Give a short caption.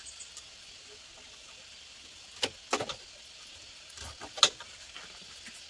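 Bamboo poles being handled during frame building: scattered hollow knocks and taps.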